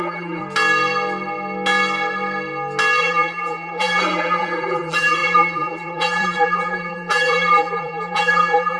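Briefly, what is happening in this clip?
Old bronze church bell swung full-circle for the prayer ringing and heard close up inside the belfry.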